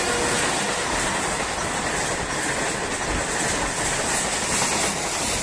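Pakistan Railways passenger coaches passing close by on the adjacent track at about 105 km/h, a loud, steady rush of wheels on rail.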